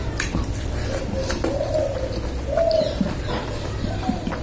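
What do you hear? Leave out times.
Close-up chewing and wet mouth sounds of someone eating rice and curry by hand, with many soft clicks and smacks.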